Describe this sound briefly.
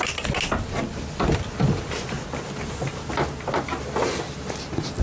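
Goats moving right at the microphone, nosing and nibbling: irregular close clicks and knocks.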